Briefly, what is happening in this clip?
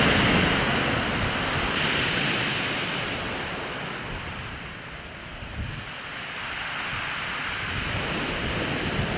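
Sea waves washing on a shingle beach, with some wind on the microphone.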